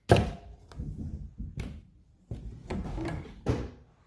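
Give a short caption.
Hard plastic power-tool case being opened and its contents handled: a string of clicks and hollow plastic thunks.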